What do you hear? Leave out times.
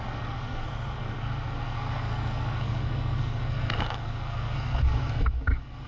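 Steady drone of a Malibu wakesurf boat's inboard engine under way, mixed with the rush of the wake.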